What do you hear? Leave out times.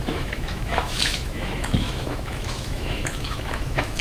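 A person chewing food at close range, with irregular short, sharp mouth clicks and crunches.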